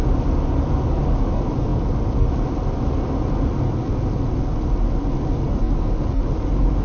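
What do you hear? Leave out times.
Car driving at about 50 mph, heard inside the cabin: a steady low rumble of road and engine noise.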